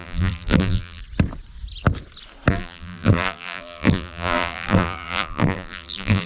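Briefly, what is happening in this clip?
Steady hammering.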